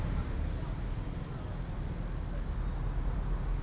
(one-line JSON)
{"title": "Ziyou Rd., North Dist., Taichung City - Walking on the road", "date": "2016-09-06 17:14:00", "description": "Walking on the road, Traffic Sound", "latitude": "24.14", "longitude": "120.68", "altitude": "93", "timezone": "Asia/Taipei"}